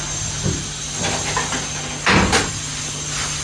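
Metal wardrobe (almirah) door being handled: a soft knock about half a second in, then the door shut with a sharp metallic bang about two seconds in, ringing briefly.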